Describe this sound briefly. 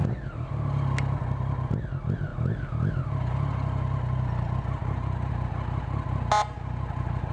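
Motorcycle engine running steadily at low road speed.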